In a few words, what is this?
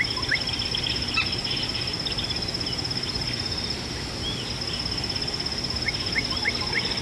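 birds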